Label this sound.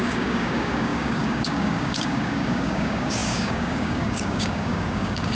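road traffic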